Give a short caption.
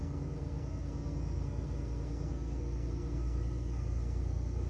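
Mercedes-Benz Citaro city bus engine running with a steady low rumble.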